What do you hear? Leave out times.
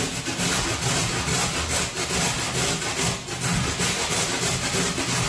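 A carrot being grated on a metal box grater: quick rasping strokes.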